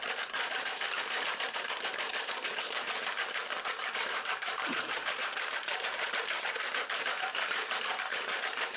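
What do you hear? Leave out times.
Ice rattling hard inside a glass-and-metal cocktail shaker, shaken vigorously to chill the drink. The clatter is fast and continuous.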